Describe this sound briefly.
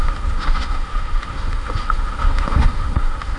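Mountain bike ridden over a rough dirt trail.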